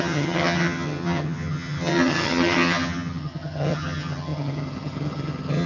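Dirt bike engine revving up and down several times, then running at low revs with a steady chugging beat from about three seconds in.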